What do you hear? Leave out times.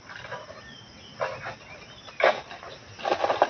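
Scattered rustles and sharp clicks of a long-pole harvesting sickle working the fronds in an oil palm crown.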